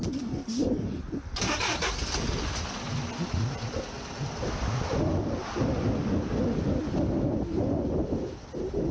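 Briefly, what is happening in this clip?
Street traffic and wind rumbling on the microphone of a bicycle-mounted camera riding along a city sidewalk.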